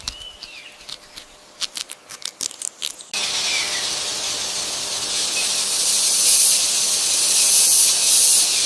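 Irregular crackling clicks, crunch-like, for about four seconds as the mantis holds its beetle prey. Then an abrupt change to a steady high hiss of insect-chorus ambience that swells and fades, with a few faint chirps.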